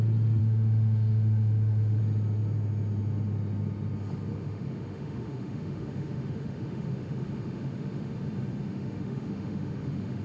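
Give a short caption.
Turboprop airliner's engine and propeller heard from inside the cabin during the climb after takeoff.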